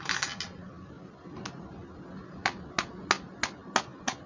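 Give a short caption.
Hard pink plastic toy makeup case being handled, with a few short bursts of plastic clicking and rattling.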